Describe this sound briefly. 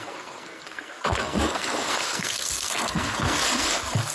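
A swimmer splashing in a shallow stream pool, with water running over rocks.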